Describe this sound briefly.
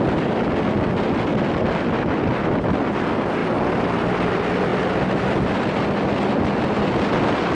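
Motorcycle engine running at a steady cruising speed, with heavy wind rush over the microphone.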